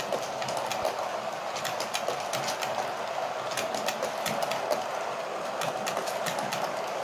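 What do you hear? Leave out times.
Hornby TT120 Class 08 model shunter hauling eight coaches along the track: a faint, steady running hum with light, irregular clicking of the wheels on the rails.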